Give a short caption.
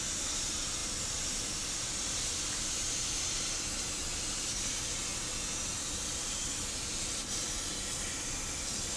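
CNC plasma cutting torch hissing steadily as its arc cuts through 22-gauge sheet steel.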